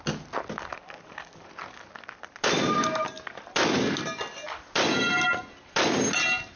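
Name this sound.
shotgun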